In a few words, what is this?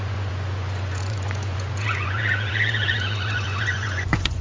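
bird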